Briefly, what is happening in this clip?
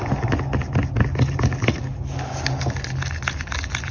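Wooden stir stick scraping and clicking against the inside of a small plastic cup, stirring pigment into epoxy resin. A steady low hum runs underneath.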